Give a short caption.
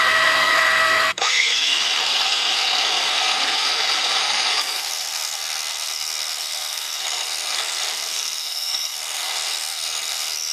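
A power tool's motor running steadily with a high whine.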